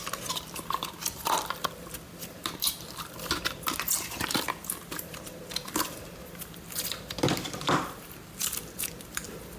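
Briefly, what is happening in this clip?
Purple slime being worked out of a plastic jar and stretched by hand, making faint, irregular sticky clicks and pops.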